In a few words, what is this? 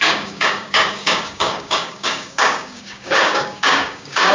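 metal striking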